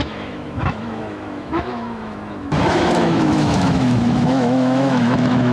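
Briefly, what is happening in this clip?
Porsche 997 GT3 rally car's 3.6-litre flat-six engine at full throttle, its revs climbing steeply through the gears and breaking off sharply at each upshift. The sound comes in several separate passes.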